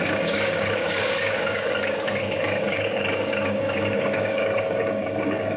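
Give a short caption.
Planetary mixer running empty: a steady motor and gearbox hum with a held mid-pitched tone, and faint irregular ticking over it.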